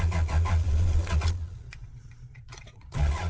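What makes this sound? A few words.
car engine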